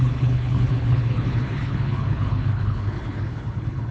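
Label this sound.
vehicle engine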